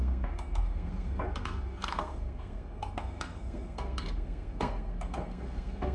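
Irregular light metallic clicks and ticks from a torque wrench being fitted to and turned on the spoke nipples of a KTM 250 EXC dirt-bike wheel, checking each spoke's tension in turn. One louder click comes about four and a half seconds in, over a steady low hum.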